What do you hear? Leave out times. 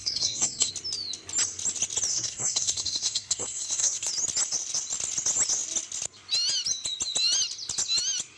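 Van Hasselt's sunbird (kolibri ninja) calls.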